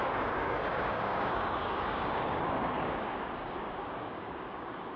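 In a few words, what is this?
road traffic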